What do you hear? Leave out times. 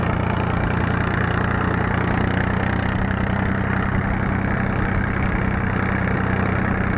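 IHC McCormick 423 tractor's three-cylinder diesel engine running steadily, its pitch holding even throughout.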